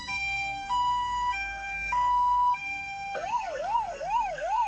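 Emergency vehicle siren sounding a two-tone hi-lo pattern, switching pitch about every half second; about three seconds in, a fast rising-and-falling yelp takes over at a bit over two sweeps a second.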